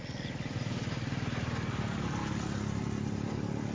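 Motorbike engine passing close by, with a fast steady pulse. It swells during the first second, holds steady, and begins to ease off near the end.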